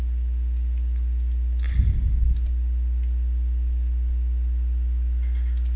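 Steady low electrical hum, broken about one and a half seconds in by a short clatter of clicks with a low thump.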